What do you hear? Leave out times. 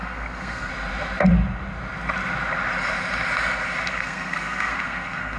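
Indoor ice hockey rink ambience during a game: a steady hum with faint game noise from play at the far end of the ice.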